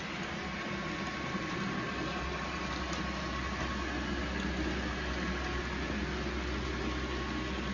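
H0-scale model freight train running past on its track: a steady rolling hiss and rumble of the wheels and cars, with a low hum joining about two seconds in.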